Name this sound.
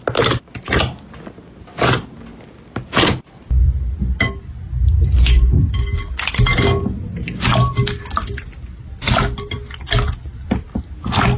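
slime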